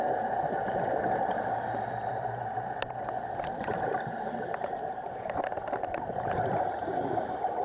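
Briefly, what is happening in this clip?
Muffled underwater ambience picked up by a sport camera inside its waterproof housing.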